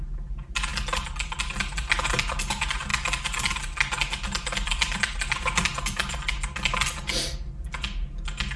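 Typing on a computer keyboard: a quick, uneven run of key clicks, with brief pauses near the start and again near the end.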